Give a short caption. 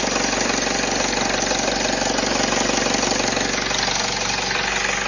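Mercedes C 220 CDI (W203) 2.2-litre four-cylinder common-rail diesel started for the first time after new copper injector washers were fitted.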